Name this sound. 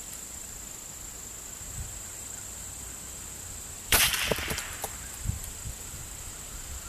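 rifle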